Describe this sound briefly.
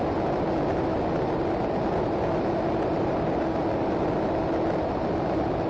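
The motor and propellers of the aircraft carrying the camera, running steadily throughout: a loud, constant hum at one unchanging pitch over a rush of air.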